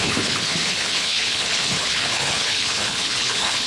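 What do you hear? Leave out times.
Pieces of fermented fish (pla som) deep-frying in hot oil in a steel wok: a steady, even sizzle.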